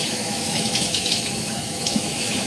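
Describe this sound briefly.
Kitchen faucet running steadily into the sink as a bowl is rinsed under the stream.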